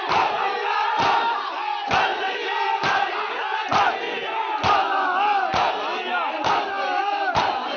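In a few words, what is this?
chest beating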